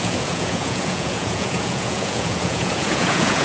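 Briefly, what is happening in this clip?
Shallow stream rushing over rocks in small cascades: a steady rush of water.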